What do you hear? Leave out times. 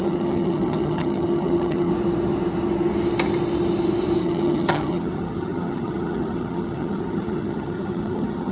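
A steady motor hum with a constant low tone runs throughout.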